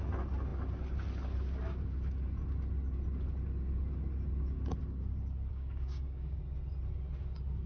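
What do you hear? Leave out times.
John Deere 200LC (Hitachi EX200) excavator's diesel engine running steadily under load while it tears out a tree, with repeated cracks, snaps and knocks from branches and wood breaking and being shoved.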